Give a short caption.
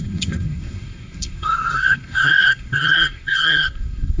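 Baby macaque giving repeated short, high-pitched calls that rise and fall, in runs of two to five, as if calling for its mother.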